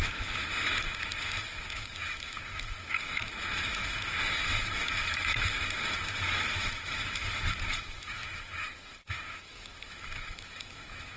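Skis running through soft, tracked snow: a steady hiss of snow under the skis over a low rumble of wind on a head-mounted camera microphone, with two sharp clicks about three and five seconds in. It grows quieter near the end.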